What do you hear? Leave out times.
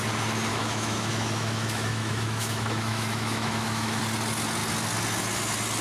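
Heavy diesel machinery running steadily with a constant low hum: an asphalt paver working while a dump truck feeds it mix. A few light clicks are heard now and then.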